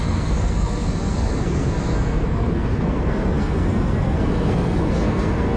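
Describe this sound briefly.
Steady city riding noise heard from an electric bike's handlebars: low traffic rumble and road noise throughout.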